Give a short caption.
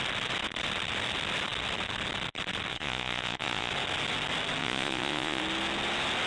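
Ducati 888 racing motorcycle's V-twin engine at race speed, heard from a camera mounted on the bike under loud, steady wind rush on the microphone.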